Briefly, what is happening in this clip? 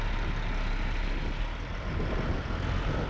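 Western Star dump truck's diesel engine running as the truck and its dump trailer pull forward and drive past. The engine runs loudly throughout.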